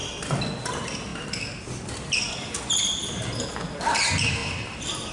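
Badminton players' court shoes squeaking on a wooden gym floor, many short high squeaks from several players at once, with a few sharp racket strikes on the shuttlecock and faint voices echoing in the hall.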